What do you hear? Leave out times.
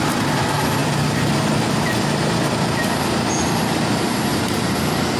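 Steady outdoor background rumble, with a few faint, short high chirps.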